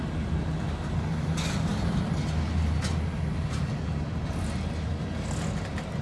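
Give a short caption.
Freight cars rolling past at close range: a steady low rumble of steel wheels on rail that swells and eases as the trucks go by, with a few sharp clicks.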